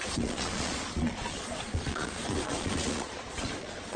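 Two puppies scuffling and play-fighting on a concrete floor: faint, scattered scrapes and soft knocks.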